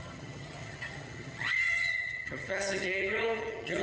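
A child's high-pitched vocal squeak that slides upward and holds for about a second, starting a little past halfway, followed by more high-pitched voice sounds through the stage microphone.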